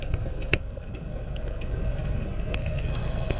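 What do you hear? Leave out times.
HO-scale Shay model locomotive running: a steady mechanical whirring and hiss from its small motor and gearing, with frequent small sharp clicks from the wheels and drive on the track.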